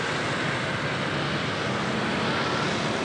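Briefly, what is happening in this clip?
Airbus A320 jet airliner's engines on approach: a steady rushing noise with a whine held at one pitch over a low wavering hum.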